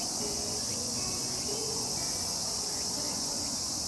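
Cicadas singing: a steady, high-pitched buzzing drone that does not let up.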